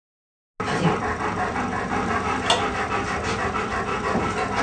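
After a moment of silence at a cut, a Belgian tervueren dog panting steadily, with a couple of light clicks a few seconds in.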